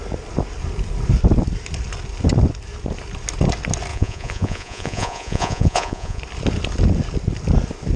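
Wind buffeting the microphone of a bicycle-mounted camera while riding, with scattered clicks and rattles from the tyres and bike on a wet gravel road, thickest around the middle.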